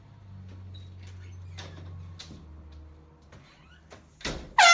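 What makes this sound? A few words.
air horn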